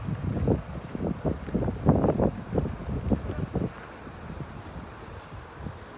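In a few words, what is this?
wind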